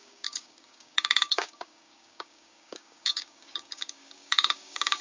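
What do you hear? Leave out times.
Tools and small parts being handled on a workbench: several short bursts of clinking and rattling.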